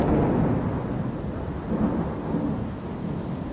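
A loud thunderclap breaking over heavy rain, then rolling on as a low rumble that fades over the next few seconds.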